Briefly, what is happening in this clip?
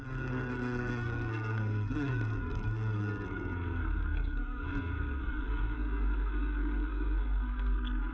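Kawasaki Z1000's inline-four engine running under way with wind rush.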